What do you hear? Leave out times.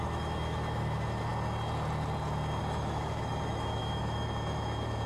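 Piper PA-28's piston engine and propeller running steadily at low power, heard inside the cockpit as a loud, even drone.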